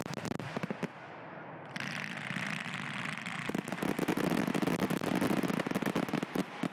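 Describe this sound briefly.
Fireworks finale barrage: rapid crackling and popping bursts.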